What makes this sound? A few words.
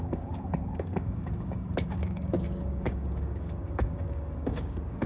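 jump rope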